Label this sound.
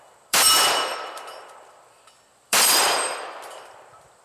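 pistol gunshot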